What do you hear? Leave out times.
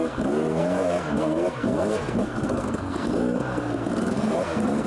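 Husqvarna TE 250 two-stroke dirt bike engine revving up and down repeatedly as it is ridden over rocky single track.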